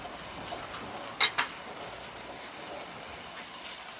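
Mushrooms simmering in their soaking liquid in a cast iron skillet over a wood-fired rocket stove, a steady bubbling hiss. Two sharp clicks about one and a half seconds in.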